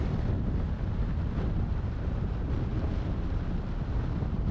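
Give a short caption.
Steady wind rushing over the microphone of a camera on a moving car, heaviest in the low rumble, with road noise beneath it.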